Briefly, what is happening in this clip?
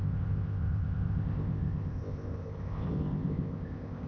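Caterpillar diesel engine in a Peterbilt 379 running at low speed with a weak sound.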